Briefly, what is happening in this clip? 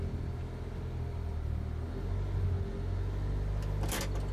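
Rally car's engine idling steadily, heard from inside the cabin.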